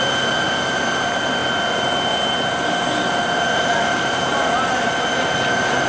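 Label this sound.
fire engine pump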